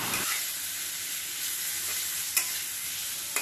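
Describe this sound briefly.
Chopped vegetables sizzling in oil in a wok as a spatula stirs them.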